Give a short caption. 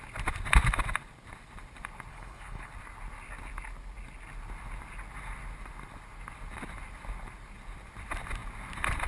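Wind rushing over the microphone of a camera mounted on a moving bicycle.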